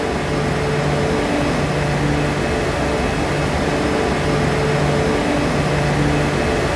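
Conveyorised PCB strip-etch-strip processing line running: a steady rushing hiss of spray and pumps, with a low hum that cuts in and out every second or two.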